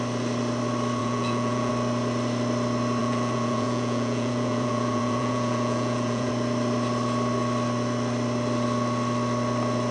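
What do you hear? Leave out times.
A steady background hum made of several fixed pitches, unchanging; the hand stitching itself cannot be heard.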